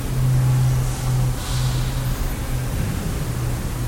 Limburg an der Lahn, Deutschland - inside cathedral ambience
ambience late Sunday afternoon, inside the cathedral (Limburger Dom)
(Sony PCM D50, DPA4060)